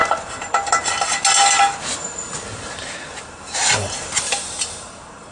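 Metallic clicking and ringing from the freshly fitted oil pump drive gear of a Yamaha XS650 engine as it is turned by hand in the alloy crankcase. The clicking stops about one and a half seconds in.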